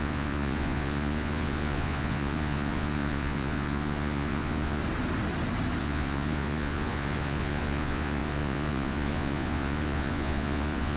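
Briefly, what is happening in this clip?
Cessna 150's Continental O-200 four-cylinder engine and propeller running at steady power in flight, heard from outside under the wing with heavy wind rush over the microphone. It is loud and even, with no change in pitch.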